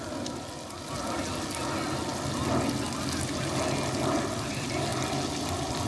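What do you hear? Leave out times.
Steady low rumble and hiss, with the faint bubbling of curry simmering in a pot over a wood fire.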